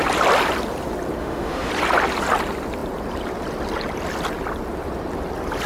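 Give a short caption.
Small sea waves lapping and splashing against a rocky shore: a steady wash.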